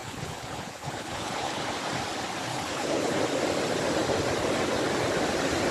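Ocean surf breaking and washing up a wide sandy beach, a steady rushing hiss that swells louder about three seconds in as a wave comes in.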